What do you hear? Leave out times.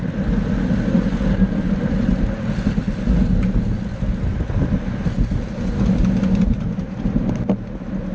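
Steady wind rush over a bike-mounted camera's microphone, with tyre and road noise from a pack of road racing bicycles riding at about 20 mph.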